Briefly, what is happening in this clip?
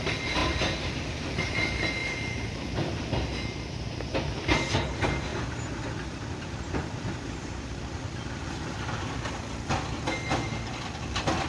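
Crawler excavators working broken stone: diesel engines running under a steady noise, with irregular clanks and clatters of rock and steel throughout.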